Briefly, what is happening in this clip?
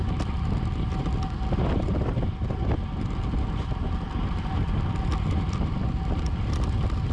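Wind rushing over the microphone of a racing bike's action camera at race speed, with road and tyre noise underneath.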